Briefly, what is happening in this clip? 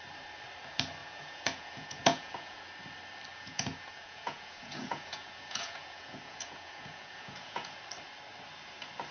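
Small plastic Lego pieces clicking and snapping as fingers press them together and handle them on a wooden tabletop: irregular sharp clicks.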